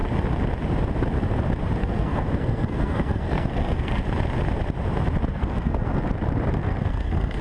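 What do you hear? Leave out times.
Wind rushing over the microphone of a skydiver's camera under an open parachute canopy: a steady low rumble.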